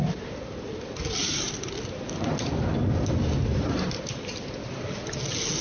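Threshed wheat grains being scooped and poured into a glass jar by hand. A hiss of pouring grain comes twice, with small clicks and rattles of kernels against the glass.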